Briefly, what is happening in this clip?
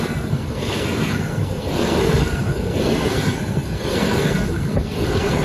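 Double-decker passenger coaches rolling past at speed: a steady rumble of steel wheels on rails with a regular, rhythmic clatter as the bogies go by, plus a rush of air.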